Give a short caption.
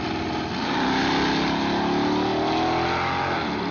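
Drag-racing car engines.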